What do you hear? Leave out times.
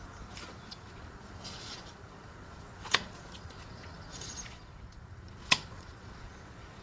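Raw chicken pieces being laid by a gloved hand into a stainless steel bowl of marinade.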